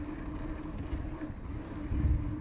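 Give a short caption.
Mountain-bike ride noise on a dirt road: wind buffeting the action-camera microphone over the rumble and steady hum of knobby tyres rolling on hard-packed ground.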